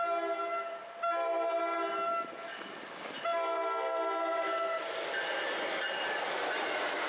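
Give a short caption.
An NJ Transit commuter train sounds its horn in three blasts, the last the longest: the warning for the grade crossing.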